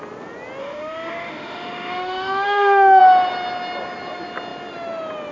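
Electric brushless motor and 6x4 propeller of a small RC delta wing whining in flight as it passes. The whine rises in pitch and swells to its loudest about three seconds in, then drops in pitch and fades.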